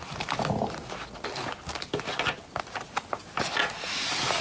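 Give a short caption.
Handling noise of a planner being worked into its cover: a clear vinyl notebook cover crinkling and rubbing against a planner cover's sleeves, with small scrapes and taps. Several brief louder rustles come and go.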